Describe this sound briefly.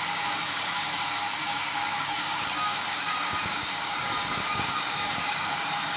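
A sawmill's saw running and cutting through a red meranti log.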